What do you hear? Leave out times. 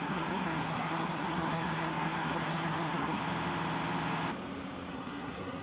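Heavy vehicle engine running steadily at a constant pitch.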